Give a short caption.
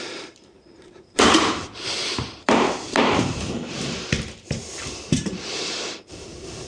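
A mallet knocking on hardwood flooring boards, tapping them tight into place, with some handling clatter. The knocks come irregularly.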